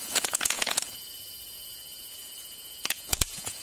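Clear plastic jar crackling and clicking as it is handled and tipped to let the snake out, with a heavy thump about three and a half seconds in. A steady high insect chirr runs underneath.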